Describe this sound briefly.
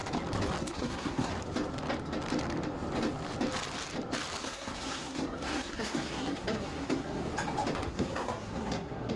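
Bakery kitchen work noise: a continuous, dense clatter of clicks and knocks while crusty baguettes are handled on a steel tray and a block of butter is cut with a knife on a steel worktop.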